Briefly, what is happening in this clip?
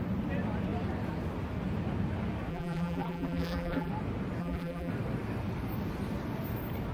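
Busy city street ambience: a steady rumble of traffic with the chatter of passing pedestrians.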